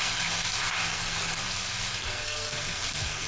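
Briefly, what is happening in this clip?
Chopped onions sizzling and crackling in hot oil in a frying pan, just added.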